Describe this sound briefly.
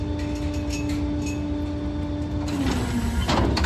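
Gaskin rear-loader garbage truck running its hydraulic packer: a steady machine whine that rises in pitch with three loud clanks as the packer cycles, settles back and stops.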